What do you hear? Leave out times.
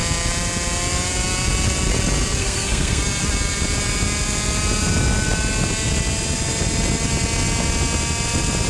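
Two-stroke racing kart engine at high revs on track, its pitch climbing as it accelerates.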